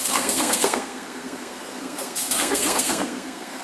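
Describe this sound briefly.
Corrugated box partition assembly machine running through its cycle.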